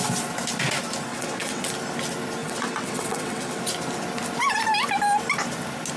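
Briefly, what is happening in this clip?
Eggplant omelette frying in a nonstick pan with a faint sizzle and a few sharp utensil clicks and taps.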